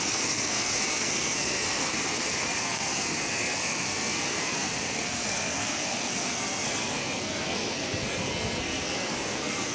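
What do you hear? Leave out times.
Ocean surf breaking and washing up a pebbly shore: a steady rush that slowly swells and eases.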